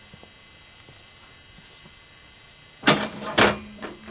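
Metal clanks from a tent trailer's drop-leg corner stabilizer jack being lowered and set. After about three seconds of faint background, two sharp clanks come about half a second apart, then a third just before the end.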